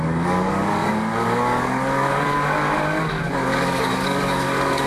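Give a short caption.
Folk-race car's engine heard from inside the cockpit, revving hard and climbing in pitch, dropping back at each gear change, again and again through the lap. Scattered short knocks from the gravel track and the bodywork come through over it.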